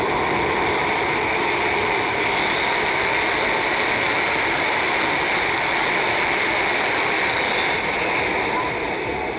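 Small model jet car's jet engine running at a standstill before launch: a loud, steady rushing noise with a faint high whine that rises in pitch early and falls near the end.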